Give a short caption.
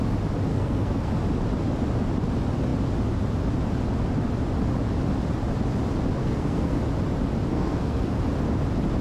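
Steady drone of a light aircraft's engines and airflow in cruise flight, deep-pitched and unchanging.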